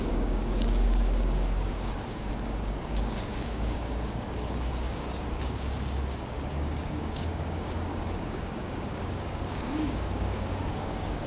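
Steady low rumble of background noise, loudest about half a second in, with a few faint clicks.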